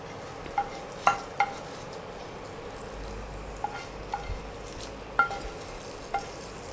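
Hot oil tempering with mustard seeds scraped out of a non-stick pan with a wooden spatula, a light steady sizzle underneath. About seven short ringing clinks come at irregular intervals as the pan and spatula knock against the rim of a glass bowl.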